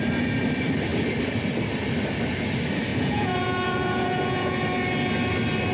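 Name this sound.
train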